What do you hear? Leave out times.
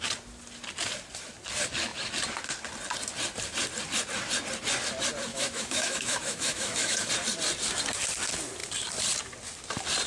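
Japanese pull-stroke pruning saw cutting through a pine branch in quick, rhythmic strokes, with brief pauses.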